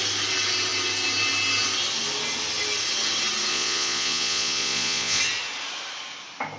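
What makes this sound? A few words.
power tool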